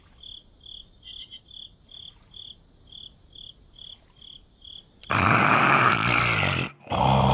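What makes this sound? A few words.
cricket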